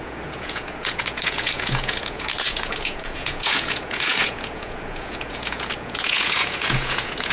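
Foil wrapper of a Panini Clearly Donruss football trading-card pack being torn open and crinkled in the hands. Faint, irregular crackling starts about half a second in and is loudest around the middle.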